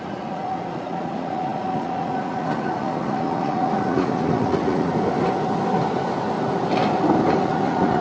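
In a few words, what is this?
tram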